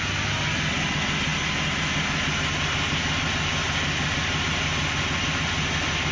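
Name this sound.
lathe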